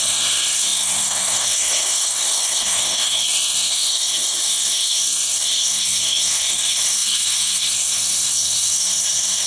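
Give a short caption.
Angle grinder with a cut-off disc cutting into a metal disc lock: a steady, high-pitched grinding whine.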